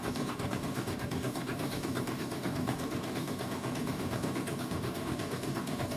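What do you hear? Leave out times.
CNY portable embroidery machine stitching a design, its needle mechanism giving a fast, steady rattle of stitches as the hoop moves. This is a test run of a machine brought in dead after power cuts.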